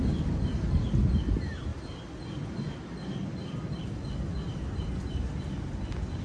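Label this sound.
thunder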